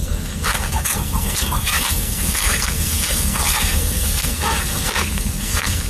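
Ripe rice stalks being cut by hand with a sickle close to the ground: a run of short cutting strokes, about two a second, unevenly spaced.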